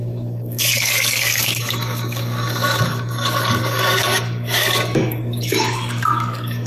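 Water running from a kitchen tap in a short burst about half a second in, then quieter water sounds and a few light knocks, over a steady low hum.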